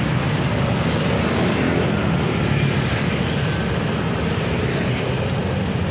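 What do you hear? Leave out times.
Road traffic of cars and motorbikes heard from within the traffic flow, a steady engine and road noise.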